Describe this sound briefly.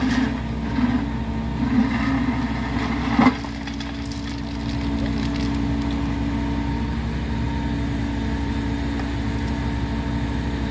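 A heavy engine idling steadily, with a few sharp knocks and clanks over it.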